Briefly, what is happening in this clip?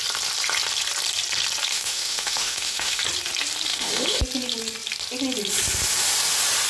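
Whole spices and green chillies sizzling in hot oil in a kadai, with many sharp crackles and pops.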